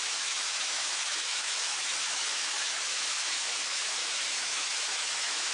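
Small waterfall pouring down a narrow rock chasm and splashing below: a steady, even hiss of falling water.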